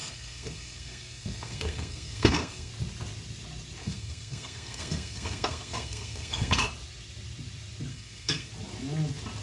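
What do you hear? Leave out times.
Dishes being unpacked and handled: a few sharp knocks of plates and bowls over a steady hiss.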